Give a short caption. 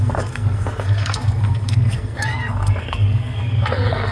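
Mother cat licking and cleaning her newborn kitten: wet licking and chewing sounds with scattered clicks over a steady low hum.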